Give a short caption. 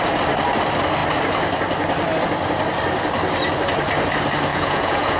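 A fleet of excavators demolishing a concrete bridge: a continuous rapid clattering and hammering of steel attachments breaking concrete over running diesel engines.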